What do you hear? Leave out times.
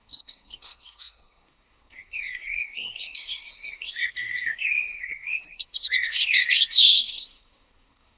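Songbirds singing in three runs of quick, high chirping and warbling notes.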